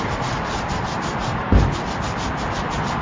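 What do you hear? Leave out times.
A small mini paint roller rolling wet paint over a car's sheet-metal body panel, a rubbing, rasping sound.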